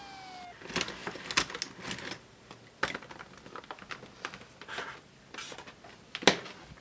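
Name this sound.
water tap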